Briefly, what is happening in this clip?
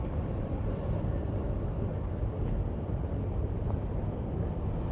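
Busy pedestrian street ambience: passersby talking over a steady low rumble of city noise.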